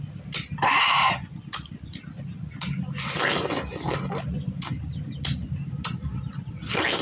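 Close-up eating of watermelon: three loud, wet, juicy bites, about half a second in, around three seconds in and near the end, with sharp wet mouth clicks and smacks between them over a steady low hum.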